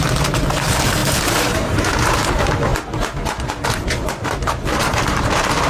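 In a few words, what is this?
pouring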